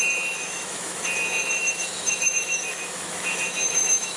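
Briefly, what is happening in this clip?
Reid surface grinder taking a heavy rough cut, about seven thousandths deep, on a metal plate: a steady motor and wheel hum under a hiss of air-and-coolant mist.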